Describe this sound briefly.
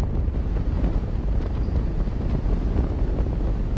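Wind buffeting the microphone of a camera mounted on the hood of a moving car: a steady, loud, low rumble that covers the car's own road noise.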